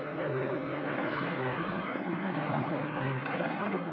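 Steady engine noise of heavy machinery running on a construction site.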